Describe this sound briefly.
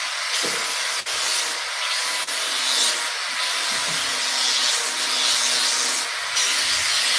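Electric sander running on a wooden speaker-box panel with a steady rasping hiss and a motor whine.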